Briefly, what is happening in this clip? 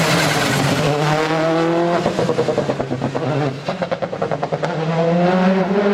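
Rally car engines at full throttle, pitch climbing and dropping again and again as they rev up through the gears and lift off for corners.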